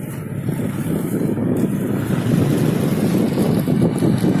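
Wind buffeting the phone's microphone: a rough, fluctuating low rumble that builds slightly over a few seconds.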